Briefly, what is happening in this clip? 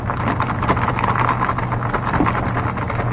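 Dry pancake mix being poured from its crinkling plastic bag into a plastic mixing bowl.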